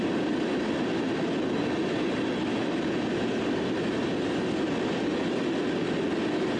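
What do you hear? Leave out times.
A freight train of tank cars rolling past close by: a loud, steady rumble of steel wheels on the rails.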